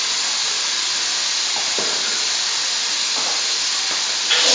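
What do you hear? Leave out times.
Small two-bottle beer filling machine: a few knocks and clicks from bottles being seated and the machine's buttons over a faint hiss.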